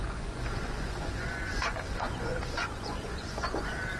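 Birds calling, short chirps over a steady low rumble, with a few short sharp clicks about two seconds in.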